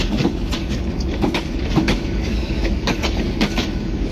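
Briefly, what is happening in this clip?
Bangladesh Railway intercity passenger coaches rolling past, their wheels clicking over the rail joints above a steady rumble.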